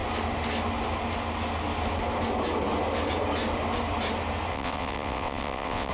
內獅村, Shihzih Township - Chu-Kuang Express
Chu-Kuang Express, Train in the mountains, Inside the train
Zoom H2n MS+XY
Pingtung County, Shi-Zi Township, 屏147-1鄉道, September 2014